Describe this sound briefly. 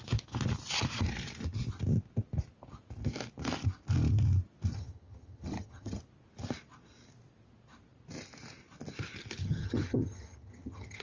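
Sheets of printed paper rustling and crinkling in the hands as they are handled and flipped through.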